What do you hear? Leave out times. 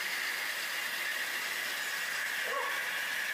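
OO gauge model trains running on an outdoor garden layout: a steady running hiss from the locomotives and coaches on the track.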